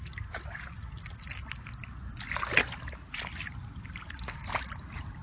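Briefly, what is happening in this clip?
Muddy water splashing and trickling as a metal bowl scoops and flings water out of a shallow mud pit, with boots sloshing in the mud.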